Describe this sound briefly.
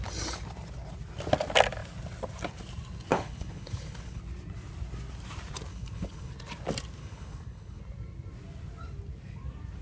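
Halloween masks being handled and pushed around on a store shelf: scattered rustles and light knocks.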